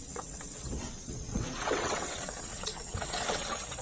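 Water being poured and splashing into a container of rice batter mix, starting about one and a half seconds in, with one sharp click near the three-second mark. A steady high chirring of insects runs underneath.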